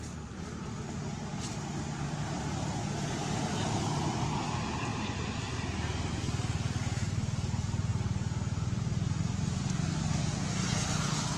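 Engine hum of a motor vehicle passing, growing louder over several seconds and fading again near the end.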